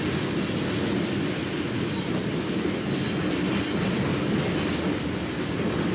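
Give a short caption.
A long freight train of railroad tank cars rolling steadily past, a continuous loud rolling noise of steel wheels on rail with repeated clacks as the wheels cross the rail joints.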